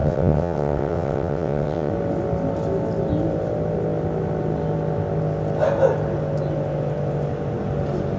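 Siro-Drone rotating warning siren sounding a steady drone of several tones at once, not very loud. A brief, louder unidentified sound breaks in about two-thirds of the way through.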